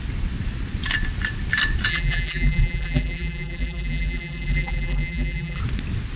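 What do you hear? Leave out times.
Scattered light clinks and knocks over a low steady rumble.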